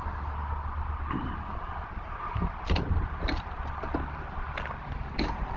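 Footsteps on gravel, short crunching steps about every half second from about three seconds in, the first the loudest, over a steady low rumble.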